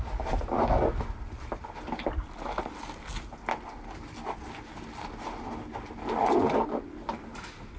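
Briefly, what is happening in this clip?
Scattered sharp clicks and knocks.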